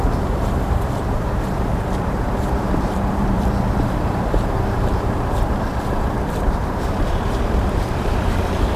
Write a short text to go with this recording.
Soundwalk from canteeen at Dąbrowszczaków street, down to Piłsudskiego alley. Pedestrian crossing near city hall. Entrance to Alfa shopping center. Walk through shopping mall. Return the same way.